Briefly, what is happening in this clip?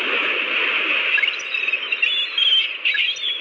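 Steady rushing water ambience with scattered short bird chirps.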